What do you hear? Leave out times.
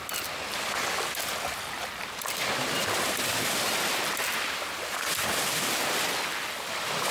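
Waves washing in and drawing back in slow swells.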